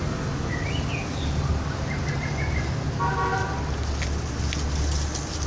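Outdoor ambience: a steady low rumble with a few short bird chirps about a half to two and a half seconds in, then a brief buzzy call a little later.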